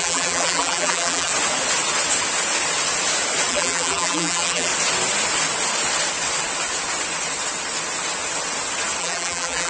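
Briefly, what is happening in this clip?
Heavy rain falling steadily, a constant hiss of downpour with no single drops standing out.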